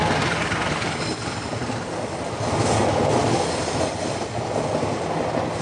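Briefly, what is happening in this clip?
A diesel-hauled passenger train passing close on the track.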